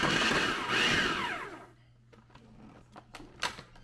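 Food processor motor run in a short burst of about a second and a half to cut frozen butter into the flour mixture, then winding down with a falling whine. A few light knocks follow.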